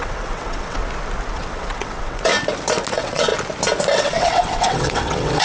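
Metal camp cookware clinking and scraping, with sharp knocks starting about two and a half seconds in and the loudest about five and a half seconds in, over a faint steady hiss. A person's voice hums briefly near the end.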